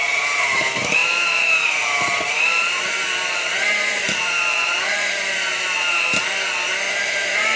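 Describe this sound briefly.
Electric hand mixer running in thick cookie dough, its motor whine wavering up and down in pitch as the beaters meet the dough's resistance, with a few short knocks.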